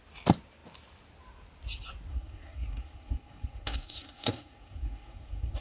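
Potatoes being set by hand into an earth-clod pit oven lined with aluminium foil: a sharp knock about half a second in, then a few short crinkles and knocks of potato on foil and clods.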